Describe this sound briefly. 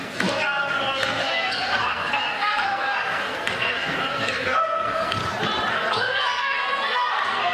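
A basketball being dribbled on a hardwood gym floor, with spectators' voices and shouts echoing around the gym.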